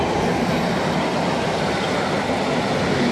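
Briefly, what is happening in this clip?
Two coupled EN57 electric multiple units run past close by, a steady loud rush of wheel and running noise on the rails.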